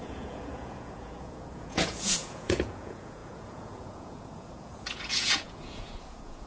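Junxing M183 recurve bow shot: a sharp, loud snap as the string is released about one and a half seconds in, then a second sharp knock under a second later. A softer rustle follows a couple of seconds after.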